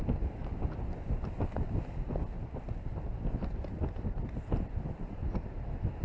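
Wind buffeting the microphone in paragliding flight: a steady, gusting rumble of airflow, with small ticks scattered through it.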